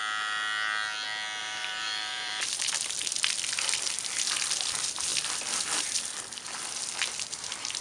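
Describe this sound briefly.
Handheld electric animal clippers buzzing steadily as they clip hair around a pony's muzzle.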